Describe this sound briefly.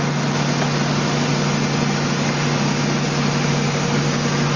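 Plastic-molding machinery running steadily: a constant low hum under a loud, even hiss.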